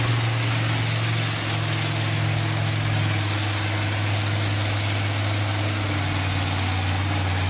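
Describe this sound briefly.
John Deere tractor's diesel engine running hard under heavy pulling load.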